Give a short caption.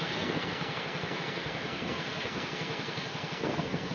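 Steady noisy rumble of a vehicle on the move, heard from on board.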